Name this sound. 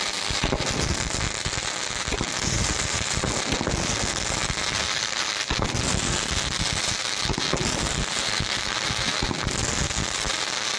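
firework cake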